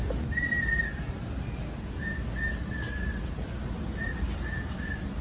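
Someone whistling a short tune: about nine brief held notes near one pitch, in three small groups, with the longest and loudest note about half a second in. A steady low hum runs underneath.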